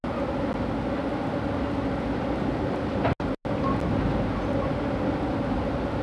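Steady running rumble of a passenger train heard from inside the carriage, with a low, even drone under it. It drops out to dead silence for split seconds just after the start and again just past halfway, where the camcorder recording cuts.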